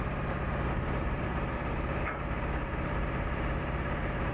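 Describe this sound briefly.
A boat's diesel engine running steadily at close range, a loud, even drone.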